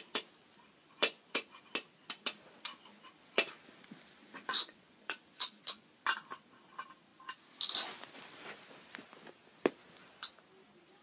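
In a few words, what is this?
toy grabber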